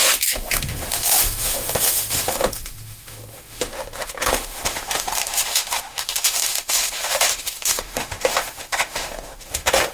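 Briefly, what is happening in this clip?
A sealed cardboard box of trading cards being opened and handled by hand: wrapping torn, the cardboard rubbing and scraping, and foil card packs crinkling. Irregular rustles with a few sharp clicks.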